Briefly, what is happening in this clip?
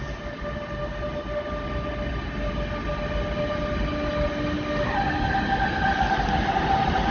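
A freight train of tank wagons, hauled by a Captrain TRAXX electric locomotive, approaches and passes.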